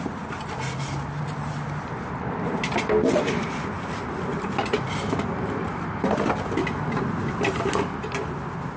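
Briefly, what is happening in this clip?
Unpacking noises.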